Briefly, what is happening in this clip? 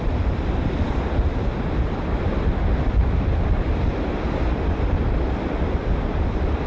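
Pacific Ocean surf on a sandy beach: a continuous wash of breaking waves with a deep rumble, rising and falling in slow swells.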